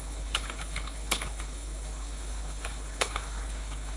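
Computer keyboard being typed on, keys clicking in short irregular runs as a word is typed out, over a steady low hum.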